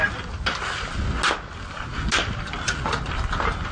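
Two sharp cracks of rifle fire, the louder about one and a half seconds in and the other about a second later, over the scuffing and rustling of a shooter getting up off a prone mat and moving into a kneeling position.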